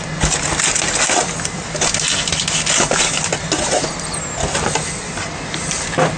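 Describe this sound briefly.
Cardboard retail box of Bowman baseball cards being torn open and its foil-wrapped packs handled: faint, irregular tearing, crinkling and rustling of cardboard and foil wrappers.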